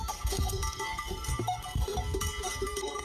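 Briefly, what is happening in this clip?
Many bells on a grazing flock of sheep and goats clanking and ringing at once.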